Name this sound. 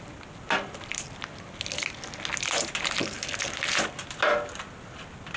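honeycomb uncapping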